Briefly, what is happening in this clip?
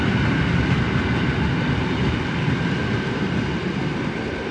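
Freight train of wagons carrying road semi-trailers rolling past.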